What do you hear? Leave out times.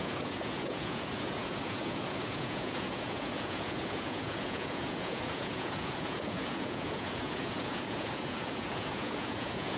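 Muddy rainwater rushing steadily down a small eroded cascade, splashing over rocks and tree roots: runoff from heavy rain.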